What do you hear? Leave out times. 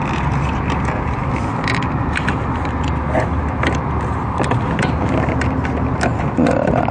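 Scattered light plastic clicks and taps as a replacement interior door handle for a 1998–2002 Toyota Corolla is worked onto its door-lock linkage rod, over a steady background hiss.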